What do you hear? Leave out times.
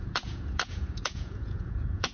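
A ribbed steel rod knocking against oysters on mangrove roots to chip them loose: about eight sharp, clicking strikes of metal on shell, unevenly spaced.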